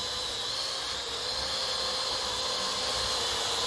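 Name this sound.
quadcopter drone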